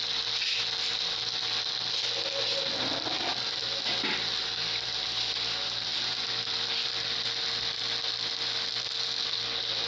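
Balls of yeast dough deep-frying in hot oil: a steady crackling sizzle. A single sharp click stands out about three and a half seconds in.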